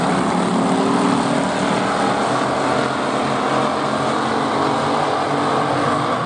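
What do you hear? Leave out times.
Pure stock race car engines running at racing speed as two cars race past, a steady engine drone.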